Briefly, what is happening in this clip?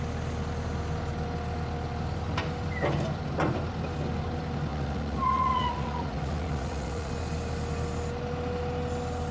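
Takeuchi TL140 skid steer's Isuzu four-cylinder turbo diesel running steadily.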